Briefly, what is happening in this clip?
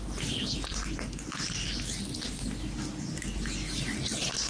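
Palms slick with massage oil rubbed together, making quick, irregular wet clicks and sticky crackles.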